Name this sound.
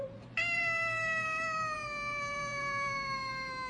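cat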